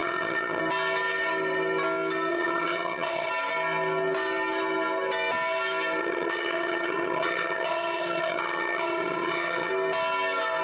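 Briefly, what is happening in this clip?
Several church bells swinging and ringing together in a peal, heard close up in the belfry: a steady stream of overlapping strokes over long, sustained ringing tones.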